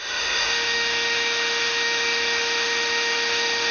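Cordless drill (Milwaukee M18 Fuel) running steadily at one constant speed while boring into a steel truck bumper, a continuous motor hum with a fixed whine; it starts after a short break just at the beginning.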